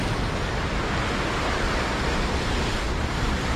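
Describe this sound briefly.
Turbulent whitewater rushing and churning over and against rocks: a steady, loud roar of water.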